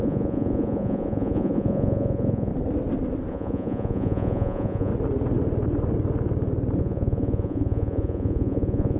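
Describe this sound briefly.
A quiet stretch with a few faint ticks.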